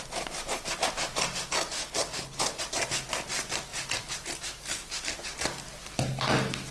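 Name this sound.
scissors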